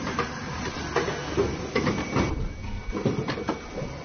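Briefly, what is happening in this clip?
Automatic N95 cup mask production machine running.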